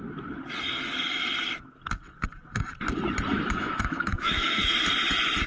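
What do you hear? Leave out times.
Diver breathing underwater through a compressor-fed (hookah) regulator: a bubbling rumble of exhaled air.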